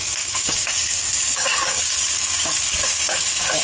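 Sliced shallots, garlic and red chillies sizzling in hot oil in a wok as they are stir-fried, with a steady hiss and scattered short clicks and scrapes of the spatula against the pan.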